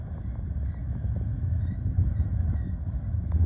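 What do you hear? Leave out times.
Double-stack intermodal well cars of a freight train rolling past, a steady low rumble of steel wheels on rail, with one sharp click late on.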